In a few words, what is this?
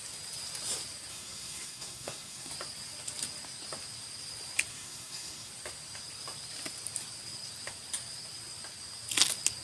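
insects, eating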